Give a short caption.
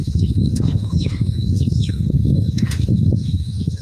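Many short, high, falling chirps of small birds over a steady low rumble.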